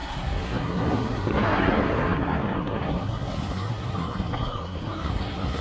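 Wind rushing over the microphone in paraglider flight, loudest in a gust about one and a half seconds in, with a paragliding variometer beeping in short tones, about two to three a second, that step slightly higher in pitch: the vario's climb tone, a sign of rising air.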